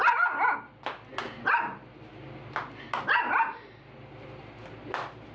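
Small long-haired puppy barking in short, high-pitched yaps, about seven of them in uneven bunches.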